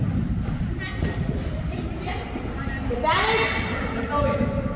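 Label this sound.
soccer ball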